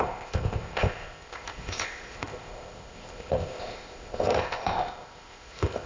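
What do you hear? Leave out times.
Parts of a Creality CR-6 SE 3D printer kit being handled and fitted together during assembly: scattered knocks, clunks and clicks.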